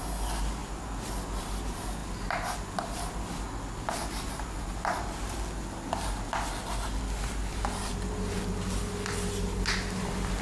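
Chalk writing on a blackboard: about ten short, sharp taps and scratches at uneven intervals as letters are written, over a low steady hum.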